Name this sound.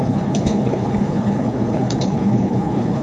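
computer mouse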